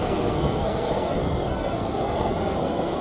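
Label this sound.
ocean surf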